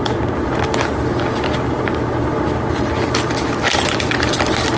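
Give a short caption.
Clear plastic bag crinkling and crackling in gloved hands: uneven spurts of crackle with a few sharper clicks.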